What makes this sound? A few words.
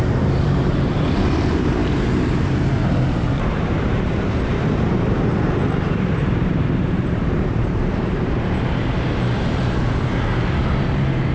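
wind noise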